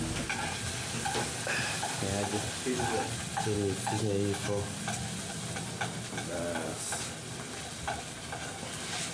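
Clothing rustling against a handheld phone's microphone, heard as a steady crackling hiss, with scattered footsteps on a tiled floor.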